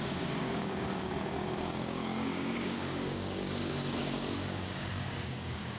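A pack of quarter midget race cars, each with a Briggs & Stratton Animal single-cylinder four-stroke engine, running together at racing speed. Several engine notes overlap and rise and fall in pitch as the cars go through the turns.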